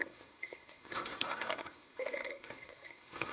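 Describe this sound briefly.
Small hot peppers being dropped and pushed by hand into a glass jar: irregular clinks and taps against the glass, with rustling as they are packed down, and the jar ringing briefly after some of the knocks.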